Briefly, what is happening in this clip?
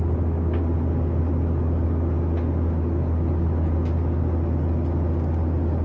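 Steady cabin drone of a Boeing 737 airliner in its climb: jet engines at climb power and rushing airflow.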